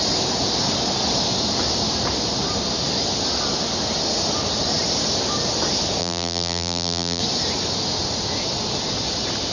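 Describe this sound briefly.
Steady, high-pitched drone of a summer cicada chorus, with a faint pulsing shimmer above it.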